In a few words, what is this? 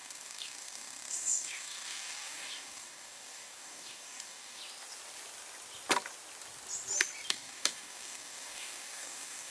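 chopping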